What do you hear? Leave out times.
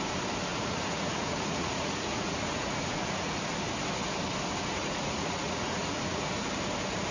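Wheat flour milling line running: roller mills, sifters and pneumatic conveying fans giving a loud, steady mechanical rush with faint constant whines.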